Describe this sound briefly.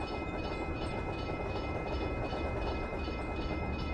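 Railroad crossing warning bell ringing rapidly and without pause over the rumble and clickety-clack of passing trains.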